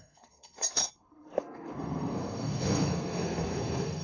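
Metal clinks of a screwdriver prying at a motorcycle engine's cylinder head cover, then a longer scraping rub as the cover is worked loose and lifted off over the cam chain and sprocket.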